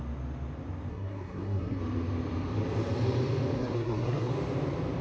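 A low, noisy rumble like a passing vehicle. It swells about two seconds in and stays loud, peaking a little after three seconds.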